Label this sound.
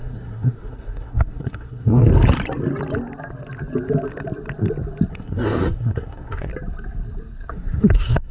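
underwater bubbles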